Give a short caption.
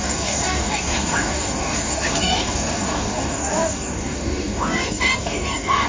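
Wheat threshing machine running steadily as wheat is fed into it. High chirping calls sound over it now and then.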